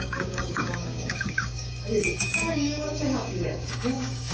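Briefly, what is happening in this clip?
Indistinct talk from other people in the room.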